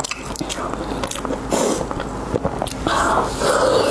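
Close-miked eating of sauce-coated pork: chewing and biting with many small wet clicks of the mouth, and a denser, louder stretch about three seconds in as the pork is bitten.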